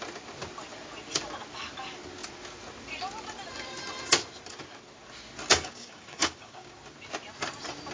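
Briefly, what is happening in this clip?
Plastic housing of a Canon Pixma MP287 printer being pried open and handled.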